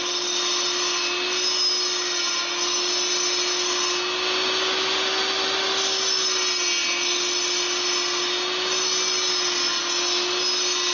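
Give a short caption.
Portable table saw running steadily.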